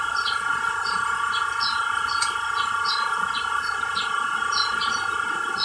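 Small birds chirping, short calls repeating several times a second, over a steady hum.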